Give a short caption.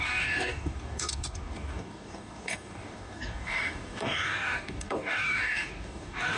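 A crow cawing in two runs of about four harsh caws each.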